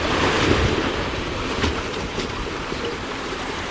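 Sea waves washing over rocks, with wind buffeting the microphone in a steady low rumble.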